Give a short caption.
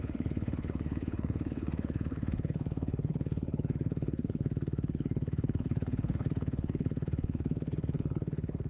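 Suzuki RM-Z250 dirt bike's single-cylinder four-stroke engine idling steadily, with no revving.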